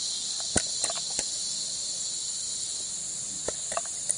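Steady, dense, high-pitched chorus of insects such as crickets, with a few short clicks and taps scattered through it, the sharpest about a second in.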